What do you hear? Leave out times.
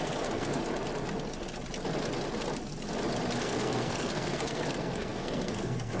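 Heavy rain hitting a vehicle's roof and windshield in a dense, steady patter.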